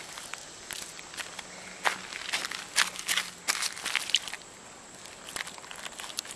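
Footsteps crunching on loose gravel and pebbles, an irregular run of crunches that is busiest through the middle of the stretch.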